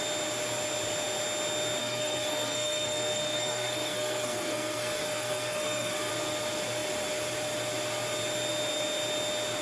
Sound effects > Objects / House appliances
MACHAppl-Samsung Galaxy Smartphone, CU Bissell FeatherWeight Vacuum Turn On, Run, Off Nicholas Judy TDC
A Bissell FeatherWeight vacuum cleaner turning on, running and turning off.
turn-off, vacuum-cleaner, Phone-recording